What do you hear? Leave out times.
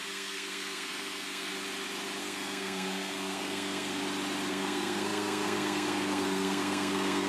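Lamborghini Murciélago LP670-4 SV's V12 engine idling steadily through its exhaust.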